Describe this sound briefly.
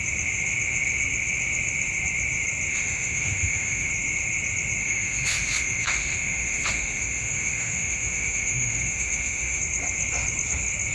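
Steady high-pitched trilling of night insects at two pitches, one higher than the other. A few short clicks and taps sound over it.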